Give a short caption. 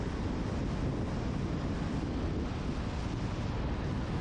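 Wind noise on the microphone of a GoPro mounted on the outside of a car driving along a highway: a loud, steady rush.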